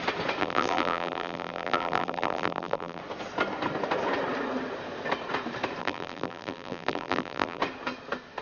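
Passenger coaches rolling past on the track, their wheels clattering over the rail joints in a rapid, irregular clickety-clack over a rolling rumble. The sound fades as the last coach goes by near the end.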